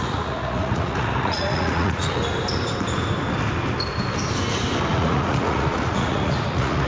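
Several basketballs bouncing on a gym's hardwood floor, echoing in the hall, with short high sneaker squeaks scattered throughout.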